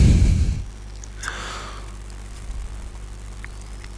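A short, breath-like rush of air close to the microphone, then a fainter one about one and a half seconds in, over a steady low electrical hum.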